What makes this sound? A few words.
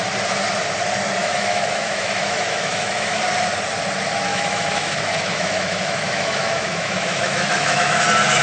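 race car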